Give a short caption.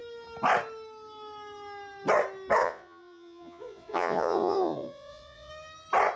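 A siren sound wails in long, slow rises and falls while a Bouvier des Flandres puppy yaps about a dozen short, sharp barks.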